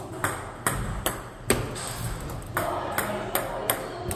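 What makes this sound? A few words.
table tennis ball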